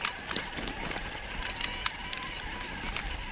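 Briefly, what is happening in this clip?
Electric mountain bike descending a rocky singletrack: tyres crunching and crackling over loose stones and leaves, with the bike rattling and clicking over the bumps.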